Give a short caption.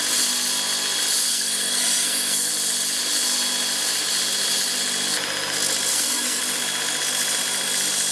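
Belt grinder running steadily, with the hiss of steel being ground against the abrasive belt that comes and goes as the small handle fittings are pressed on and lifted off.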